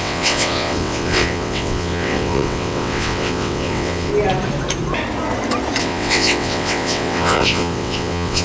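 Metal spoon clicking and scraping against a bowl as food is cut and scooped, with a handful of sharp, spread-out clicks, the loudest about a second in.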